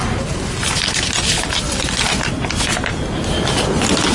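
Sheets of paper rustling and crinkling as they are handled and shuffled on a desk: a quick, irregular run of short rustles starting about a second in.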